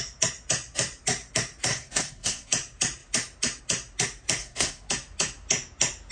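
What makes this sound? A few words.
hammer and chisel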